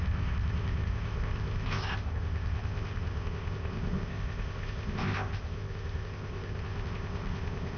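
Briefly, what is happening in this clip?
Case 580K backhoe loader's four-cylinder diesel engine running steadily under load as the machine grades dirt with its front bucket.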